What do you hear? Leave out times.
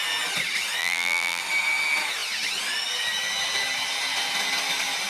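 Power drill running a hole-saw core bit into a glazed ceramic canister lid, a steady high whine with grinding from the bit on the ceramic.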